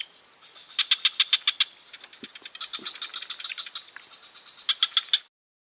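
Insects calling: a steady high-pitched drone with several bursts of rapid, evenly spaced chirping pulses. It cuts off suddenly about five seconds in.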